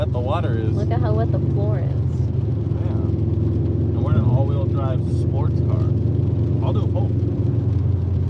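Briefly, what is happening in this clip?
A car's engine and road noise, heard from inside the cabin while driving.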